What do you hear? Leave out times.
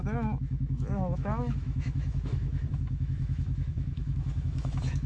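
Polaris RZR side-by-side's engine idling steadily, with a few sharp clicks over it.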